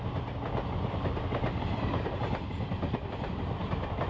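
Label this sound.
train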